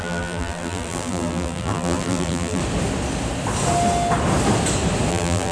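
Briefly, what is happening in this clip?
Subway train on TTC Line 2 Bloor-Danforth approaching the platform: a rumble that grows steadily louder, with two brief squeals.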